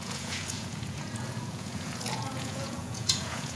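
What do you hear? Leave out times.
A spatula stirring a crumbly mixture of grated coconut and crushed nuts in ghee in a pan, with a few light clicks against the pan over a steady low hum.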